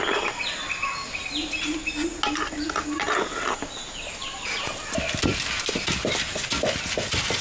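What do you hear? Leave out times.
Dried maize kernels rattling as they are poured from a woven tray into a wooden mortar.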